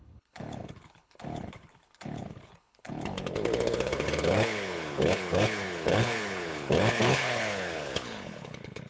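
Small engine sputtering three times in short bursts, then catching about two and a half seconds in and being revved repeatedly, the pitch falling away after each blip, before it fades out near the end.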